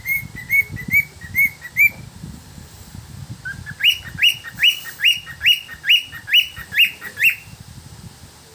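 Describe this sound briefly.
Cockatiel whistling a tune in short phrases of clear notes, ending with a run of about ten louder, quick rising whistles. A low rumble sits underneath.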